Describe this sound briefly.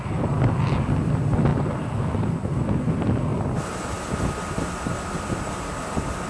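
Wind buffeting a microphone, with a heavy low rumble.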